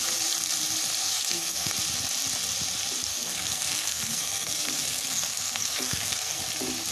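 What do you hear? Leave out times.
Shredded potatoes, onions and tomato wedges sizzling in hot oil in a non-stick pan while a spatula stirs and scrapes through them, frying the tomatoes soft.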